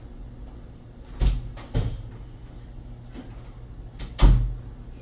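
A few dull knocks over a low steady hum, the loudest about four seconds in.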